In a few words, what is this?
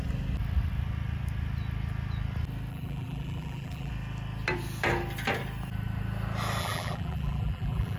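ladle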